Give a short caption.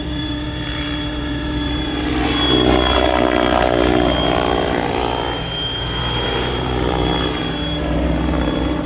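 Electric Mikado Logo 600 RC helicopter in flight, with a steady high motor whine over the rotor noise.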